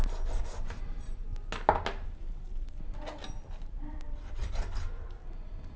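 A large broad-bladed knife sawing and scraping at a raw pork leg on a plastic chopping board, with several sharp knocks of the blade on the board, the loudest a pair near the end. The blade is not getting through the bone.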